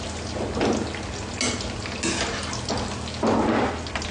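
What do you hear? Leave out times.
Aubergine slices frying in shallow oil in a frying pan, a steady sizzle.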